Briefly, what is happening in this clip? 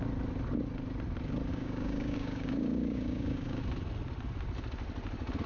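Dirt bike engine running under changing throttle, its pitch rising and falling as the bike rides along.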